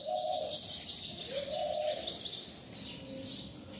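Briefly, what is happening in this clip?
Birds chirping in quick high trills.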